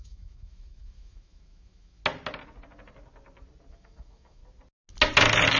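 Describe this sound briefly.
Glass marbles dropped onto a wooden floor, clattering and bouncing in quick clicks that die away. There are three drops.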